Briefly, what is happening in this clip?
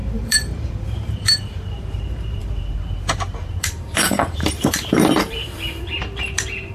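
A small handlebar bicycle bell rung by hand.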